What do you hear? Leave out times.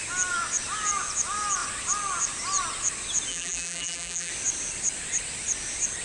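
Summer countryside ambience.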